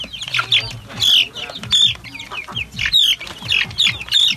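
A flock of young black chickens clucking and calling in short, overlapping notes while feeding, with quick sharp taps of beaks pecking at a plastic feeder pan.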